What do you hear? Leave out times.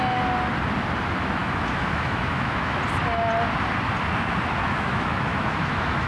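Steady hiss of distant road traffic.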